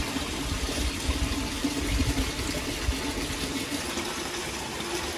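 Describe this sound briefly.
Steady rush of running water.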